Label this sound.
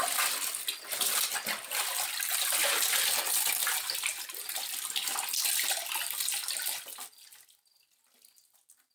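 water splashing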